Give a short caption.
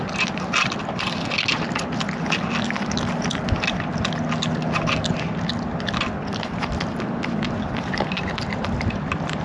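An animal chewing crunchy food close to the microphone.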